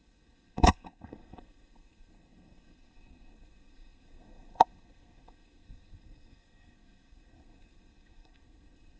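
Pneumatic speargun firing underwater: one sharp bang about half a second in, the loudest sound, with a short rattle after it, then a second sharp click a few seconds later. A low rumble of water on the camera housing runs underneath.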